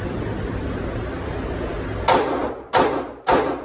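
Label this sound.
pistol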